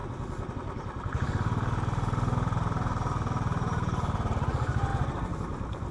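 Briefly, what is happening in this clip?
Royal Enfield Classic Signals 350's single-cylinder engine running at low road speed with its steady, even thump under the rider.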